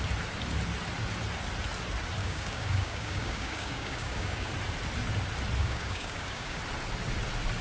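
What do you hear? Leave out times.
Heavy rain pouring down steadily.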